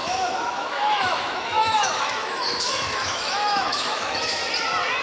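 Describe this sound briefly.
Live basketball game sound in a gym hall: a basketball bouncing on the hardwood court, many short sneaker squeaks, and the voices of players and spectators.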